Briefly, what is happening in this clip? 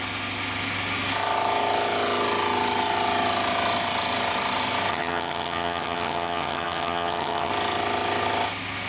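Milling machine running, its cutter machining tooth slots in a cast pulley.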